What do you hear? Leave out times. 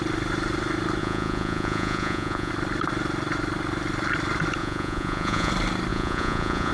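Small dirt bike engine running at a steady speed.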